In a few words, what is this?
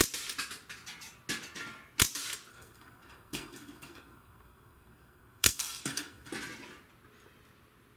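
air rifle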